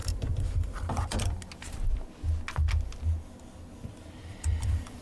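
Scattered sharp clicks from working a computer mouse and keyboard, a few strong ones about a second in and near the middle, over low dull thumps of handling at the desk.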